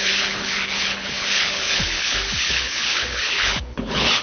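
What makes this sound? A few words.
sandpaper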